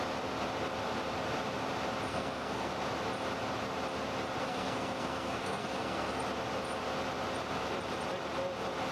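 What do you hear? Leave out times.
A motor running steadily and loudly, a constant machine drone with a hum that holds the same pitch throughout.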